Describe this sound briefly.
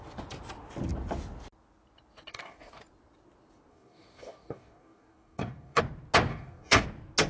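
Hammer driving nails into plywood siding on a timber frame.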